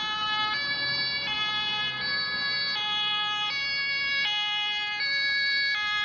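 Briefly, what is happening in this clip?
German two-tone emergency siren (Martinshorn) on a Red Cross ambulance.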